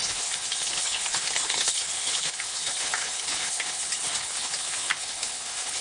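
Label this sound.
vacuum cleaner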